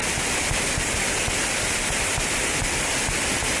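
Stylus tapping and sliding on a tablet screen while handwriting, heard as small irregular taps over a steady background hiss.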